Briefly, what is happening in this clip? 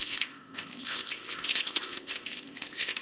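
Crinkling and rustling of a small packet being handled and opened to take out a replacement fishing-reel bearing.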